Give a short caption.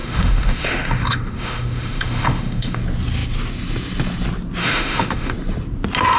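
Handling sounds of small metal bracket parts and a cordless drill being set down and shuffled on a fabric seat cushion: light clicks and clinks with short scraping rustles.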